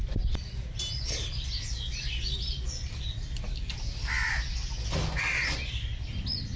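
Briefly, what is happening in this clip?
Crows cawing now and then, single calls spread through.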